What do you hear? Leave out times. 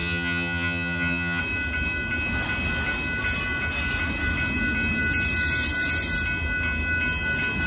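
Freight train of autorack cars rolling past at a grade crossing, a steady rumble of wheels on rail. Several steady high-pitched tones ring above it the whole time.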